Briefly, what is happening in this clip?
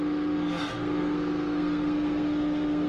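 Hydraulic press running with a steady mechanical hum as it holds over 20 tons on a cylinder sleeve pressed into an aluminium Subaru EJ22 engine case.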